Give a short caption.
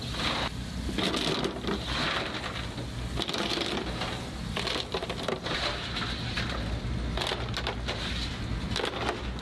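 Hard clams being scrubbed by hand under a running tap: shells clacking and grinding against one another in quick irregular knocks, with water splashing into a stainless steel sink, over a steady low hum.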